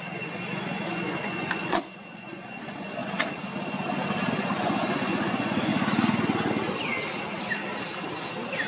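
Steady drone of a distant engine that swells a little in the middle. Several sharp plastic clicks and knocks come through it as a long-tailed macaque handles a plastic water bottle and sets it down, the last one near the end.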